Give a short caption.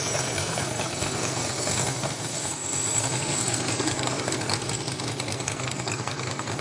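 Engine of a large-scale radio-controlled Focke-Wulf Fw 190 model running on the ground with its propeller turning, revved up several times.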